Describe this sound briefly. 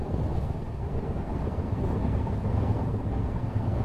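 Moving express train's LHB coach wheels running on the rails, a loud, steady rumble heard at an open coach door.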